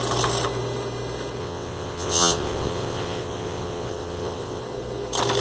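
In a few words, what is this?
servo motor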